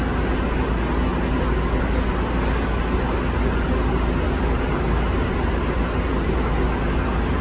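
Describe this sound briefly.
Steady hum inside a light-rail car, with ventilation and heating noise and several low steady tones.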